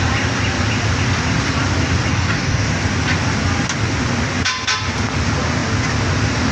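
Steady street traffic noise. Just under five seconds in come two sharp knocks with a short metallic ring: an egg cracked against the rim of a steel bowl.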